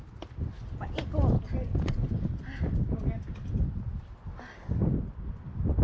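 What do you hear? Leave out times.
Rumbling and knocking handling noise from a handlebar-mounted camera as a mountain bike is pushed up stone steps, the frame and wheels jolting over each step, with indistinct voices mixed in.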